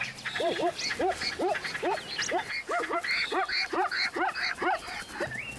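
Plains zebra barking: a rapid series of about a dozen short yelping calls, each rising and falling in pitch, about three a second, starting about half a second in and stopping near the end.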